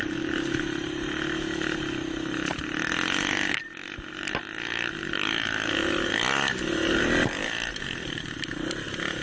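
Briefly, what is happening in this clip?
Dirt bike engine running on a rough sandy trail, its pitch dipping and rising as the throttle is eased and opened again.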